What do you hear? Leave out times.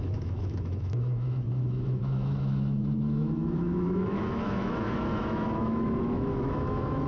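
Wingless sprint car V8 engine running at a steady low pitch.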